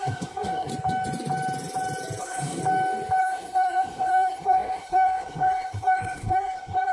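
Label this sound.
crossing bell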